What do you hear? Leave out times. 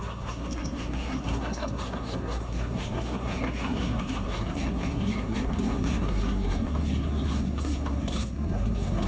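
Heavy earthmoving machinery running steadily, with squealing and a dense run of metallic clicks and clanks over the engine drone.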